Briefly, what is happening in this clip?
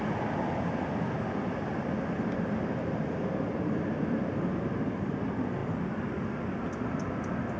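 Steady background road-traffic noise.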